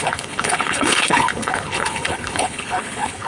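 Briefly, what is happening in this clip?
Guinea pigs and rabbits chewing and nibbling food from a plate: many small, quick, irregular crunching clicks.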